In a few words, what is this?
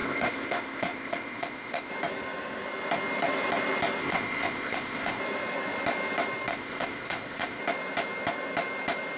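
hammer on anvil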